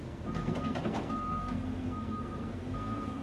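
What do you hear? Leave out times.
A large vehicle's engine running steadily.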